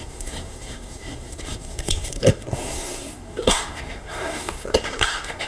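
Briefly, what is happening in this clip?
Sharp metallic clicks and knocks from a motorcycle fork leg being handled and worked, with a couple of brief rubbing hisses in between.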